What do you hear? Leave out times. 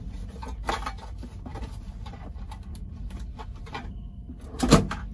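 Items being rummaged through and handled out of sight: a run of small clicks and rustles.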